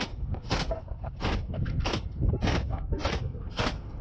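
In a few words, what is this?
gunshot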